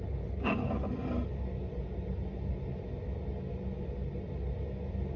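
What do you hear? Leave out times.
Steady low background rumble.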